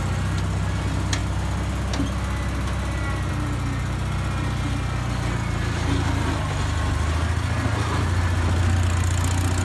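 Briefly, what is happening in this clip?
Gehl 2600 skid-steer loader's engine running steadily as the loader drives.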